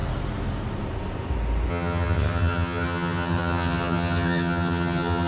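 Steady low rumble of a vehicle moving along the road, with engine and road noise; in the second half a faint engine tone rises slightly in pitch. Just before the end a wavering, higher-pitched sound begins.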